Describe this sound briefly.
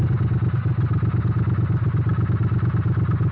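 Harley-Davidson Pan America's 1250 Revolution Max V-twin running steadily through a Screaming Eagle aftermarket exhaust, with a loud, even low pulse and no revving.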